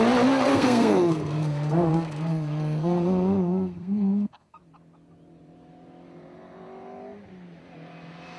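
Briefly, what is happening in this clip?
Small front-wheel-drive rally cars, among them Peugeot 106s, driven flat out one after another: engines revving hard and climbing through the gears, with throttle lifts and quick blips on downshifts for the bends.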